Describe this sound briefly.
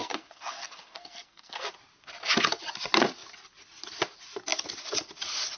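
A cardboard knife-set box being handled and unwrapped: plastic shrink wrap crinkling and tearing, with cardboard rubbing, tapping and flaps being opened, in irregular bursts with a couple of brief pauses.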